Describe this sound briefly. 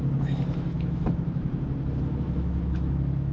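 Steady low rumble of a motor vehicle's engine running close by, without a break.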